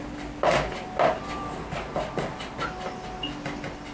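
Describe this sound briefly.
Several light knocks and clinks of small hard objects being handled.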